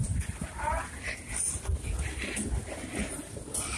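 Footsteps and handling noise from a camera carried at a brisk walk: irregular low thumps, with a short faint voice-like sound about a second in.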